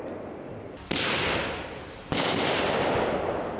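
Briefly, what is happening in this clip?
Cherry Bomber 10-shot, 200-gram consumer firework cake firing.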